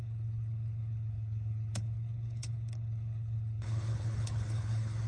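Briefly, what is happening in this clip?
A 1986 Ford Bronco II's engine idling steadily at about 800 rpm.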